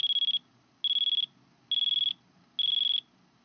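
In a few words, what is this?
avalanche beacon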